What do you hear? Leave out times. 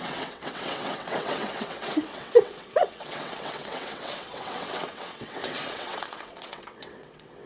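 Clear plastic bag crinkling as air is sucked out of it by mouth through a biro tube, drawing it tight around spinach cubes for freezing.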